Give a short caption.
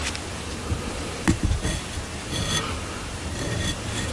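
A black cat rubbing its head and face against the camera. Fur and collar scrape and knock on the microphone, with the collar's metal name tag clinking. A few scattered clicks come first.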